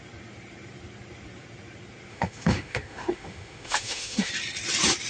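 Low room tone, then a few sharp knocks and taps about two and a half seconds in, followed by rustling and crinkling as cardboard and packaging are handled in a shipping box.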